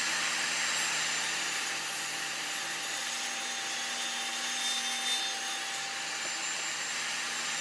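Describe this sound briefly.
Portable jobsite table saw running and crosscutting pine boards, with a shop vacuum pulling dust through an overhead blade hood.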